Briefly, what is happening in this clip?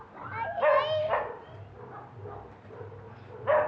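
A large white puppy barking in short, sharp barks while play-fighting.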